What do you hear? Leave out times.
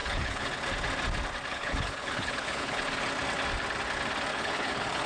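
Scania S520's V8 diesel engine idling steadily.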